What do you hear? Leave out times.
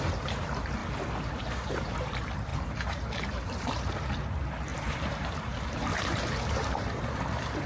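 Sea waves washing onto a beach, the noise of the surf rising and falling in slow swells over a steady low rumble.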